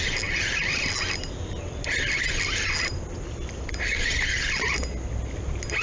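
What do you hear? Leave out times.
Spinning reel being cranked to wind in line that is wrapped up in weeds.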